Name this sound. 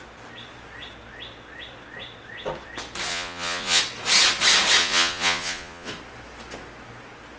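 cordless drill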